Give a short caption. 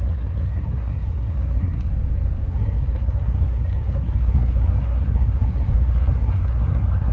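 Bus engine idling with a steady low rumble, heard from inside the bus while it waits at a red light.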